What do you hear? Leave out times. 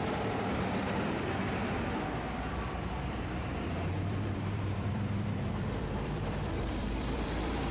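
Siren of a 2001 Pierce Dash 2000 fire engine wailing as the truck passes.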